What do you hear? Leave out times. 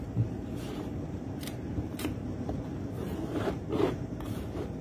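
Potato being pushed across a mandoline slicer's blade: a run of short, irregularly spaced scraping swipes as slices are cut.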